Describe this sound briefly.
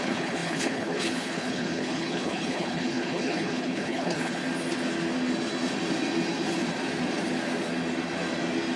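Empty coal hopper cars of a freight train rolling past: a steady rumble and rattle of steel wheels on rail, with scattered sharp clicks.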